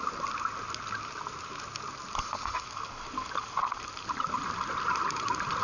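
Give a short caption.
Underwater sound of a scuba dive.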